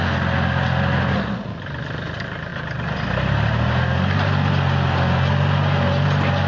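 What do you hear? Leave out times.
Kubota tractor's diesel engine running under load while it pulls a disc plough through soil.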